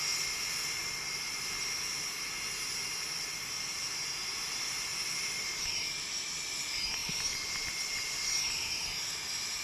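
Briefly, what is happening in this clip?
Jet aircraft engines running on an aircraft carrier's flight deck: a steady high-pitched whine over a continuous rushing noise.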